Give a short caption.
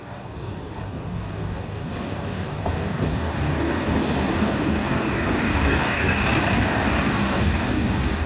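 A two-car JR KiHa 40 diesel railcar train approaching and running alongside the platform.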